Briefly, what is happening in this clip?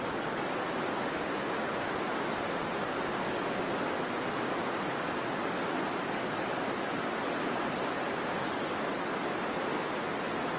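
River water rushing steadily.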